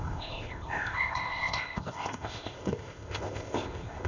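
A rooster crowing once, a held call about a second long starting about a second in, with a few faint clicks around it.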